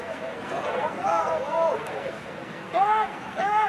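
Voices shouting across a lacrosse field during play: several overlapping calls, then two loud, drawn-out shouts about three seconds in.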